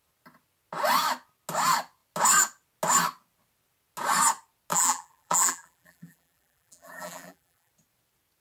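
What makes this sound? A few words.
file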